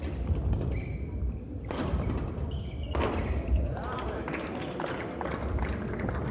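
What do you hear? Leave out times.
Badminton rally: faint, sharp racket strikes on the shuttlecock.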